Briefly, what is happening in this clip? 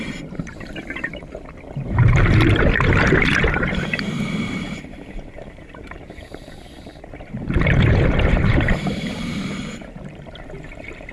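Scuba diver breathing through a regulator underwater.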